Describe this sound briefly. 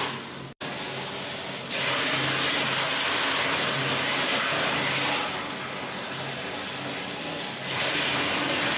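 Hand mixing spiced pakoda batter in a steel plate: rubbing, squishing noise that comes and goes in stretches.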